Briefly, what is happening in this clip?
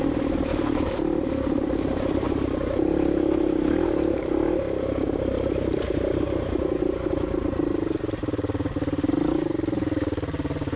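Suzuki DR 125's single-cylinder four-stroke engine running loud under load, its pitch rising and falling as the throttle is worked.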